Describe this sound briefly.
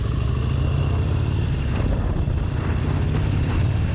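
Harley-Davidson Sportster Seventy-Two's 1200 cc air-cooled V-twin running under way on the road.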